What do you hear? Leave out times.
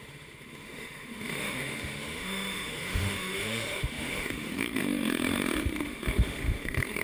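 KTM 200 XC two-stroke enduro bike's engine revving up and down under load.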